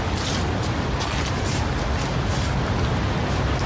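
Steady rain falling, with scattered faint ticks of drops.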